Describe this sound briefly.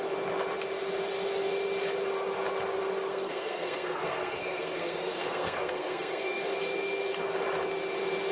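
Household vacuum cleaner running, a steady motor hum with a constant whine. A hiss swells and fades over and over as the floor nozzle is worked across a carpet.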